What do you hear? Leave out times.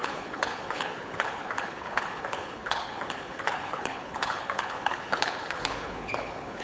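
Table tennis warm-up rally.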